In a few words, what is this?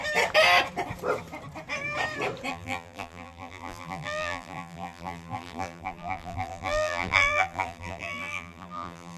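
chicken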